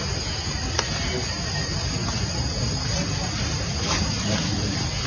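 Steady, high-pitched chorus of forest insects, with a single sharp click about a second in.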